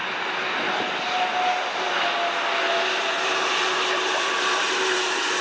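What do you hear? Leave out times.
Airbus A340-600 on final approach, its four Rolls-Royce Trent 500 turbofans making a steady jet noise with a faint whine in it, growing louder as the airliner comes in low overhead.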